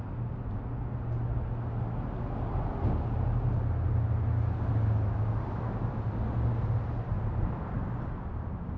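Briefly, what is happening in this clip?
Street traffic.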